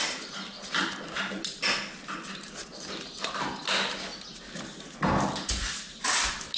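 Hand screwdriver working the terminal screws of a light switch: irregular small clicks, scrapes and knocks of metal on plastic, with a few louder knocks in the second half.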